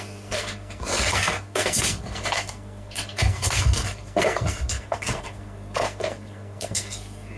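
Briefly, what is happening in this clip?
Rummaging: hard objects being handled, shifted and knocked together in a run of irregular clicks, knocks and rustles.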